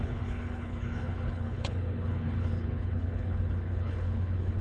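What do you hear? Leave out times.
Steady low hum of a running engine.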